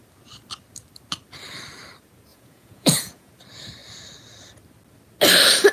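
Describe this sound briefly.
A girl coughing.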